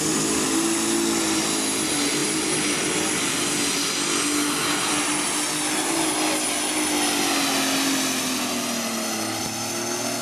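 Competition pulling tractor running flat out down the track: a loud, steady engine note with a high whine over it that dips briefly about seven and a half seconds in.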